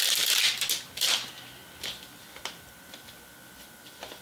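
Plastic candy packaging crinkling and clicking as it is handled and pried at, still held shut by tape. A loud crinkle at the start, another about a second in, then a few faint clicks.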